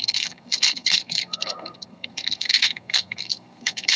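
Plastic parts of a Transformers Robots in Disguise Railspike toy clicking and clacking as they are pulled apart and repositioned by hand during its transformation, with a sharp click about a second in.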